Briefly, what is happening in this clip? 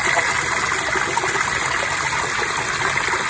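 A small cascade of water pouring off a stone ledge and splashing into a flowing channel below.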